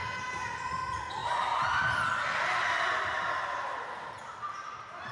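Gym sounds of an indoor volleyball match: ball hits and voices echoing in a large hall. The sound swells louder from about one to three and a half seconds in.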